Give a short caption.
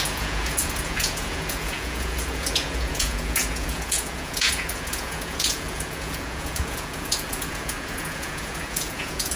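Steady rain falling.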